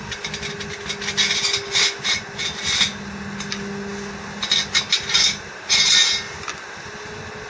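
Steel camping mugs and a small tin being handled on a wooden bench: scrapes and light clinks in two bunches, one about half a second in and another around four and a half seconds in.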